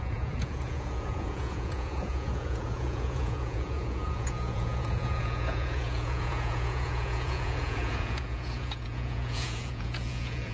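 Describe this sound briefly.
Diesel engine idling steadily, a continuous low hum.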